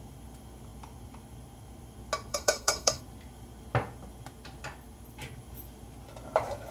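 A quick run of light clinks from a small spoon against a spice container, and a single knock. Then, from about six seconds in, a wooden spoon stirring and scraping inside an aluminium pressure cooker of water and black-eyed peas.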